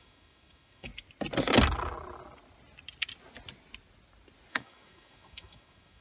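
Handling noises in a car's centre console and storage cubbies: one sharp clack with a short ring about one and a half seconds in, followed by a few light clicks.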